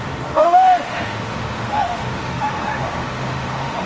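A few faint, distant shouted voices over steady background noise with a low hum.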